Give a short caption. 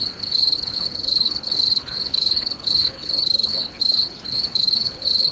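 Cricket chirping in a steady, even rhythm: a high-pitched pulsing chirp repeating without a break.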